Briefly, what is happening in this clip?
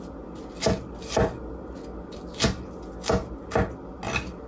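A wide-bladed chef's knife chopping an onion on a wooden butcher-block board: sharp, irregular knocks of the blade on the wood, with a few quick runs of cuts in between.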